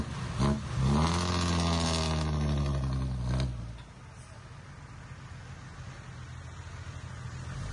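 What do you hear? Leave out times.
An engine revving.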